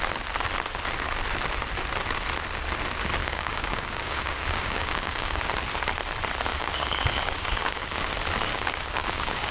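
Steady rain falling, with many separate drop hits heard among the hiss.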